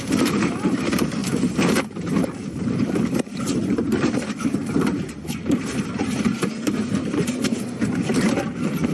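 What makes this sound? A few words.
vehicle engine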